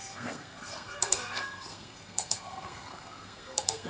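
Three faint double clicks, about a second and a half apart, over near silence.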